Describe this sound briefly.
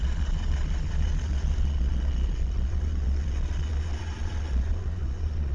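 A train rumbling past with its diesel locomotive engines running, loud and steady.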